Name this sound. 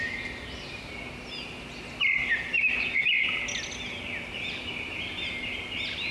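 bird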